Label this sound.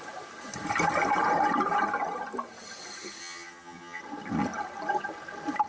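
diver bubbles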